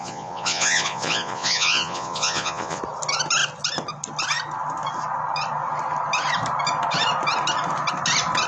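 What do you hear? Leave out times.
Baby birds cheeping while begging for food: many short, high-pitched calls in quick succession.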